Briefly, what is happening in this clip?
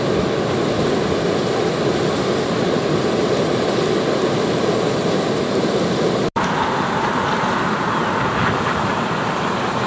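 Floodwater pouring over a river weir and churning in the pool below, a steady rush of water; the river is in spate after heavy rain.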